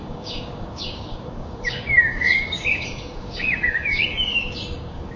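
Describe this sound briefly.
Songbirds chirping.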